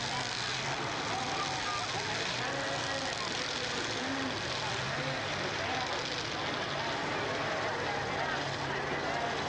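Demolition derby cars' engines running in a steady drone, with spectators' voices mixed in over them.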